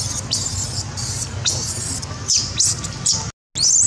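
Baby long-tailed macaque screaming: a string of thin, high-pitched squeals, each arching up and then down in pitch, coming in quick succession, cut by a brief gap in the sound about three and a half seconds in.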